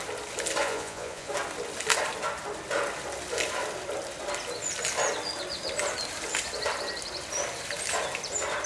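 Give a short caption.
Water splashing and trickling from a hand-cranked Archimedes screw as it is turned, with irregular clicks and knocks.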